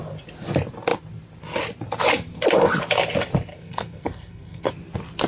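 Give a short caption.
Plastic shrink-wrap being torn and crinkled off a boxed microphone: irregular crackles and rips.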